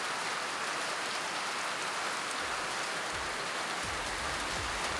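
Heavy rain falling steadily, an even hiss, with a low rumble coming in underneath a little past halfway.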